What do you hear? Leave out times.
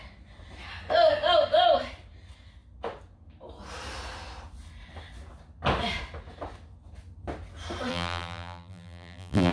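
Dumbbell workout sounds.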